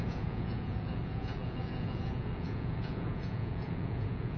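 Steady in-cabin noise of a Honda car at motorway speed: engine, tyre and wind noise blended into a loud, even low rumble.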